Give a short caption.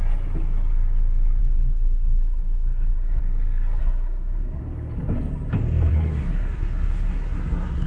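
Low engine rumble heard inside a diesel ute's cab as it drives up a steel ramp.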